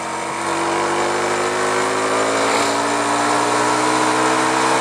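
Carburetted motorcycle engine pulling steadily, its revs rising slowly as the bike accelerates, with wind rushing over the helmet-mounted microphone.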